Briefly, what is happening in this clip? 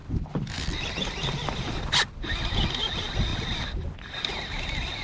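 Wind buffeting the microphone.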